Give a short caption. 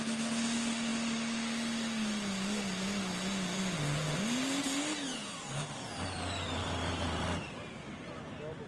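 Diesel pickup truck engines at full throttle pulling a weight-transfer sled.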